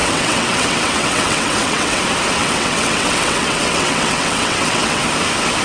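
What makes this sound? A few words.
rain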